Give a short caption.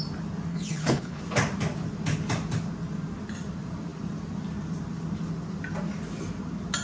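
Cutlery scraping and clinking on plates and bowls at a meal.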